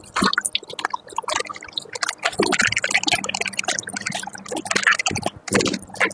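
Irregular kitchen clatter and water sounds: a spoon stirring and clinking in a small steel bowl as coconut milk powder is mixed into hot water, and dishes being rinsed at a sink, busiest from about two seconds in.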